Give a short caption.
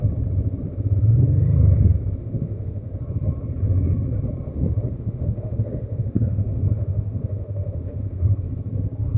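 Honda XRV750 Africa Twin's 750 cc V-twin engine running as the motorcycle rides along, its note swelling several times as the throttle opens.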